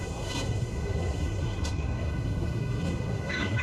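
Street traffic rumbling steadily, with a vehicle horn tooting briefly near the end.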